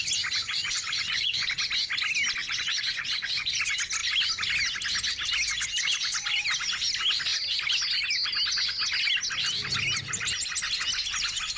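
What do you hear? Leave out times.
A dense, unbroken chorus of many small songbirds chirping and calling over one another, high-pitched. It is a layered bird-lure recording (suara pikat) that combines the calls of small birds, played to draw wild birds in.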